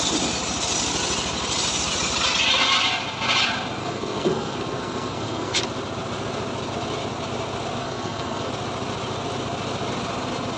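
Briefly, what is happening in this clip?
A homemade engine-driven circular sawmill runs steadily while its large blade rips lengthwise through timber.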